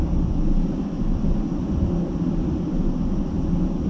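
Steady low room rumble with a faint even hiss, the background noise of a spray booth. No distinct sound comes from the hand work on the tape.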